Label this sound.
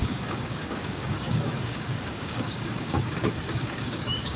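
bird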